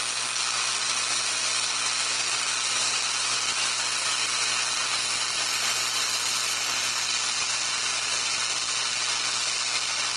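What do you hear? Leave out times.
Wire-feed (MIG) welder laying one continuous bead, the arc crackling steadily without a break.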